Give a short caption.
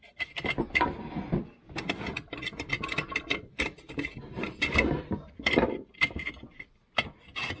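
A chainsaw muffler being fitted and handled by hand on a wooden workbench: metal parts scraping and rubbing against the saw's body, with many small clicks and knocks.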